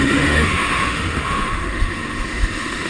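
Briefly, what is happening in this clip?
1989 Suzuki RM250 two-stroke single-cylinder motocross engine running under way, its pitch rising and falling with the throttle, with wind noise.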